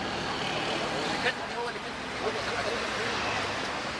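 City street noise: a steady traffic rumble with engine hum, under the voices of people talking.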